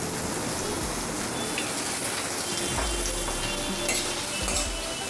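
Onions and green peas sizzling steadily in hot mustard oil in a wok, with soy sauce poured in and a steel spatula stirring, scraping the pan a couple of times in the second half.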